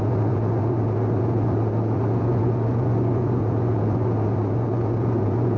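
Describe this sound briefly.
Steady cabin noise of a CRJ-700 airliner in flight.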